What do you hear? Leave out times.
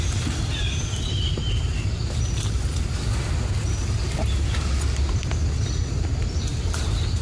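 Light crackles and rustles of dry leaf litter and twigs being stepped on, over a steady low rumble.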